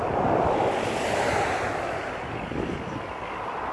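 Wind buffeting the microphone: an uneven rushing rumble that swells about half a second in and keeps rising and easing.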